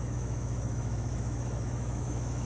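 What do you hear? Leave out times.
Boat motor running steadily with a low hum, heard from on board.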